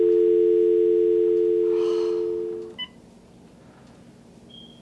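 Telephone dial tone, the steady two-note North American tone, on a handset whose caller has hung up: the line is dead. It fades out about three seconds in and ends with a short beep, and a faint higher beep comes near the end.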